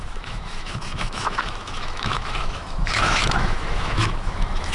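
Knife blade scraping and crackling along a king salmon's backbone and ribs as the fillet is cut free, with a louder stretch of scraping about three seconds in.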